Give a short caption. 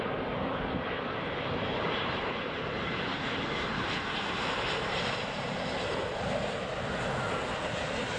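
Jet airliner's engines making a loud, steady rush throughout.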